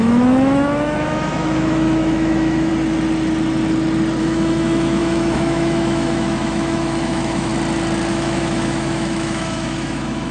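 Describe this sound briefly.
Billy Goat P2000 stand-on leaf blower running.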